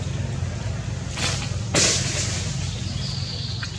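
A single sharp crack about two seconds in, over a steady low rumble.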